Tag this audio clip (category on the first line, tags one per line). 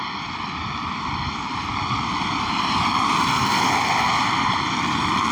Sound effects > Vehicles
car
drive
vehicle